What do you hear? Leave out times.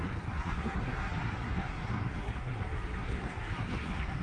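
Steady wind rushing over the microphone of a camera on a road bike riding in a racing pack at about 22 mph.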